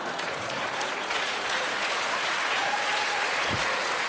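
Large audience applauding, steady and sustained.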